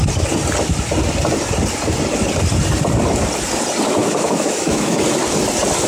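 Wind buffeting the microphone in irregular gusts over a steady hiss from loose, broken-up ice crystals shifting on the lake surface.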